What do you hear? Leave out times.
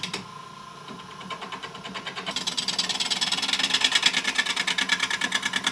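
Turning tool cutting a spinning sycamore blank on a wood lathe: a fast, rapidly ticking rasp of the tool against the wood.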